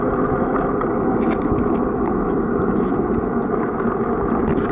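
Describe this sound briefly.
Steady rumble of a bicycle rolling along an asphalt cycle path.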